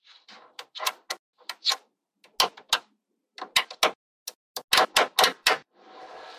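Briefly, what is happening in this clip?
Neodymium magnetic balls snapping together in sharp clicks, singly and in quick clusters, as rows of balls are pressed onto a slab built from them.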